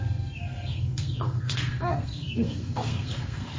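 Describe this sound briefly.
Scattered faint chicken clucks and chirps over a steady low hum.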